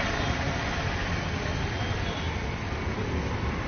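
Steady street traffic noise: a constant low rumble of passing vehicles.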